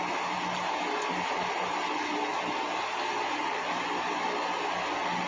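Electric fan running, a steady even whir with a hiss.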